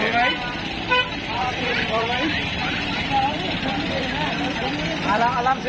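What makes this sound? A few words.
road traffic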